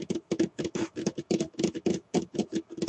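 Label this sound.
rummaging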